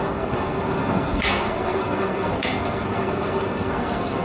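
Metal spoons clinking and scraping against ceramic plates of pasta: a sharp clink about one and a half seconds in, a softer one a second later and a few faint ticks near the end, over a steady faint background hum.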